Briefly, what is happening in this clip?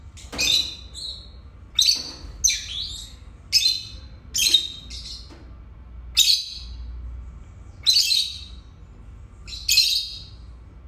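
Pair of lutino peach-faced lovebirds calling.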